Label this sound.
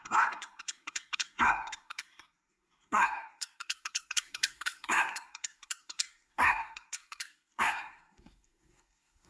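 dog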